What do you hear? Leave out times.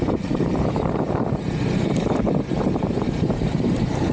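Honda CRF300L dual-sport motorcycle's single-cylinder engine running under way, its engine speed rising and falling.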